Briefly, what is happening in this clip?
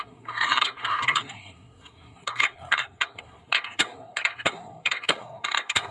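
Homemade slide-hammer puller seated in a Caterpillar 3116 diesel cylinder head, its steel sliding weight clanking against the stop again and again to pull out a broken injector sleeve.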